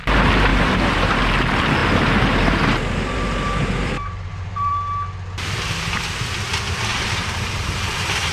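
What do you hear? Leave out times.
Dump truck engine running while its raised bed spills crushed stone, the gravel rushing and rattling out onto the ground. The sound is loud and continuous, with a few abrupt changes in level and a faint high beep that comes and goes.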